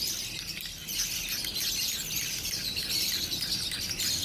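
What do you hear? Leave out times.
Many small pet birds chirping and chattering non-stop, a dense high-pitched chorus of overlapping calls.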